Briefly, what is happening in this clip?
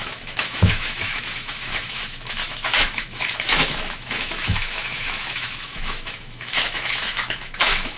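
Foil trading-card pack wrappers crinkling and tearing as packs are opened by hand, with cards handled and set down in stacks, and a few soft knocks on the table.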